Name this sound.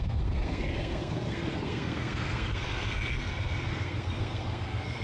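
diesel locomotive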